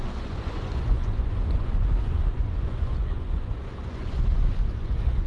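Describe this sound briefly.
Wind rumbling on the microphone over the wash of waves, with the steady drone of boat motors running through the inlet.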